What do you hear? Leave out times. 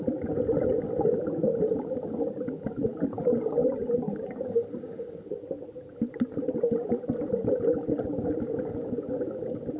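Scuba regulator breathing heard underwater.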